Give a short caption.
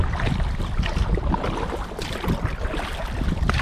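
Water sloshing and splashing around a kayak as it moves along the river.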